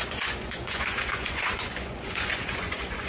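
Plastic wrapping crinkling and rustling in the hands as a small item is unwrapped, with a sharp crackle about half a second in.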